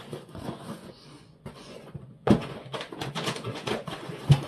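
A sudden knock about halfway through, followed by rustling and clicking from packaging being handled.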